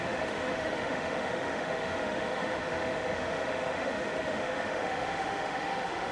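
Steady mechanical hum of running machinery with a few held tones over an even noise, unchanging throughout.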